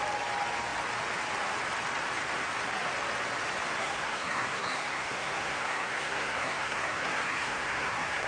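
Audience applause breaking out suddenly as the dance ends, then holding steady as dense clapping.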